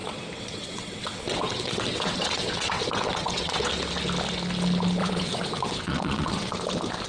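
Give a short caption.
Thick rice-and-milk pudding bubbling and plopping in a metal pot as a spatula stirs it, with scattered clicks and scrapes of the spatula against the pot.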